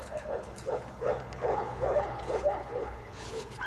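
Dogs barking in a run of short, repeated barks, about two a second.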